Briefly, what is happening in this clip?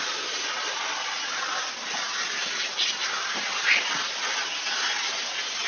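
Water spraying from a hand-held hose spray gun onto a soaked rug and wet concrete, a steady hiss with a few brief louder spurts.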